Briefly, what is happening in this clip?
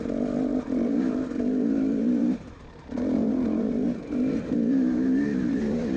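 Dirt bike engine ridden hard, its revs rising and falling as the throttle is opened and shut over and over.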